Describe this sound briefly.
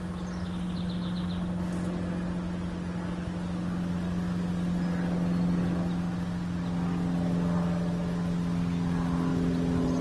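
An engine running steadily: a low, even hum that slowly grows louder.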